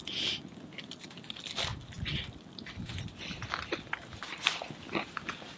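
A person biting into and chewing a slice of pizza with a crispy, partly burnt crust: faint, scattered crunches and mouth sounds.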